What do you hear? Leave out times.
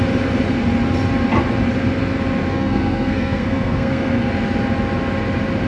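Crane machinery running with a steady hum and several held tones while it lowers a clamshell grab into a grain hold.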